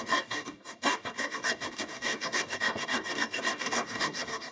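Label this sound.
hand saw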